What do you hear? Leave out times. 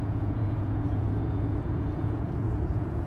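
Distant highway traffic: a continuous low rumble of vehicles, steady throughout.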